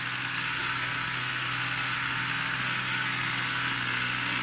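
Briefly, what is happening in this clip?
John Deere tractor engine running steadily under load as it pulls a plow through the field.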